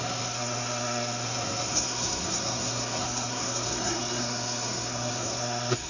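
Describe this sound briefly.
Electric arc welding on steel.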